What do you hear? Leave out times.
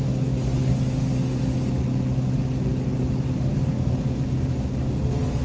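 A steady low mechanical hum.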